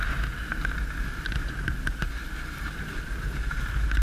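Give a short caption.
Wind buffeting an action-camera microphone, a gusty low rumble, with the crunch and scrape of skis and poles on wind-crusted snow as the skier shuffles along.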